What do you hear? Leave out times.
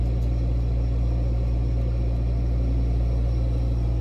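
A steady low mechanical hum, holding the same pitch and level throughout.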